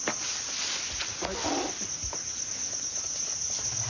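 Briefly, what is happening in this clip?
Steady high-pitched insect chorus, with scattered faint clicks and rustles.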